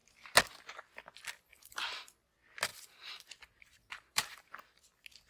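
Dry, cracked mud clods crunching and cracking as they are stepped on and broken up. A few sharp cracks come a second or more apart, the loudest about half a second in, with softer gritty crunches between them.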